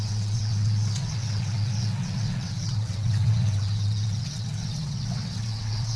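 Small birds chirping continuously in a quick, repeated high twitter, over a steady low drone.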